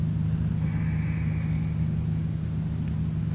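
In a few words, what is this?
motor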